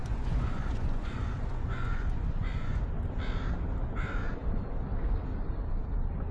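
A bird calling six times in an even series, harsh calls about two-thirds of a second apart that stop about four and a half seconds in, over a steady low rumble of outdoor background noise.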